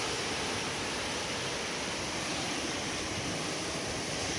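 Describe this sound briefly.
Ocean surf washing over and breaking among coastal rocks: a steady, unbroken rush of water.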